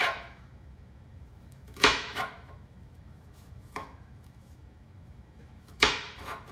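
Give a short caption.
Kitchen knife chopping an onion on a plastic cutting board.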